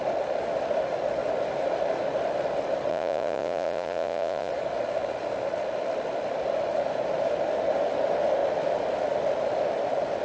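Steady rushing hiss on the FPV plane's radio audio feed, loudest in the lower middle range, with no motor tone; the EasyStar's motor is drawing only about one amp as it glides down.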